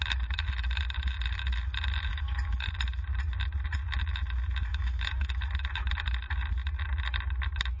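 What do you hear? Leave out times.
Golf cart driving over asphalt, heard from a camera riding on it: a steady low rumble of wind on the microphone, with the cart's rattling and tyre noise on top.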